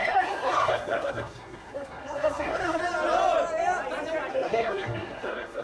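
Chatter of many voices talking and calling out over one another, with no single speaker standing out.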